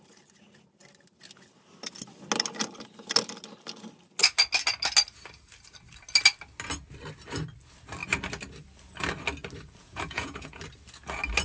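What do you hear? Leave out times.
Brass plumbing fittings and an aluminum pipe wrench clinking and knocking together as a threaded valve assembly is handled and tightened.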